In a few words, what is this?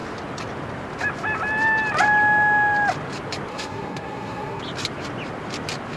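rooster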